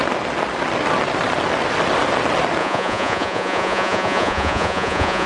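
Heavy downpour during a thunderstorm, a loud steady hiss of rain drumming on and around a pop-up canopy tent. A low rumble joins near the end.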